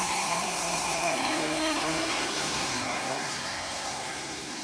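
Chainsaw motor running at a steady high pitch, then slowing from about one and a half seconds in, its pitch dropping and the sound fading toward the end.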